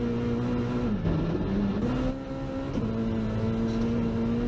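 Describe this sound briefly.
Citroën C2 R2 Max rally car's engine, heard from inside the cabin, driven hard: it holds high revs steadily for long stretches with quick steps at gear changes.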